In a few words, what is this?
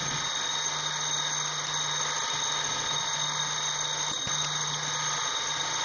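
lathe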